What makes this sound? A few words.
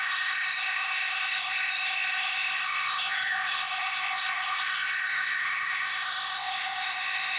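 brush cutter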